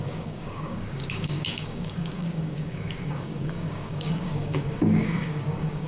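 Vegetable oil being poured into a hot kadai, with scattered small clicks and one sharp knock about four and a half seconds in.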